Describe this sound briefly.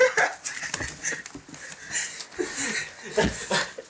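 Boys laughing in irregular, breathy, wheezing bursts while they wrestle.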